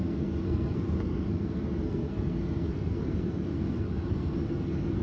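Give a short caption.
Boeing 737-800's CFM56-7B jet engines running, heard from inside the passenger cabin as a steady rumble with a constant low hum.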